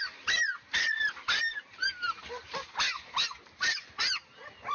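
Young puppies yelping over and over, about two short high cries a second, each one rising and then falling in pitch.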